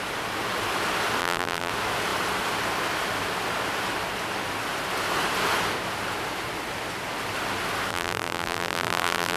大仁街, Tamsui District - Upcoming typhoon
Upcoming typhoon, Gradually become strong wind and rain
Zoom H2n MS+XY
7 August, 21:41